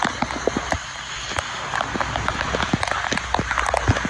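Light rain: scattered raindrops striking close to the microphone as irregular sharp ticks, several a second.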